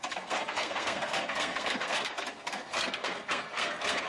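Flattened corrugated cardboard sheets sliding off a forklift's forks and slapping down onto a pile on concrete, a fast irregular clatter of slaps, with the forklift running.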